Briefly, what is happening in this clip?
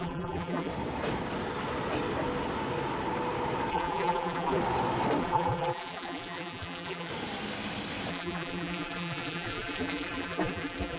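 Toyama Chiho Railway 10030 series electric train (ex-Keihan 3000 series) rolling slowly into the station platform, its wheels clicking over points and rail joints.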